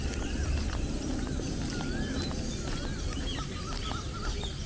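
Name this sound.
birds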